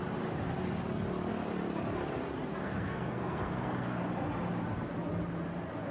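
Road traffic on a street, with a car driving past close by; the noise is steady throughout.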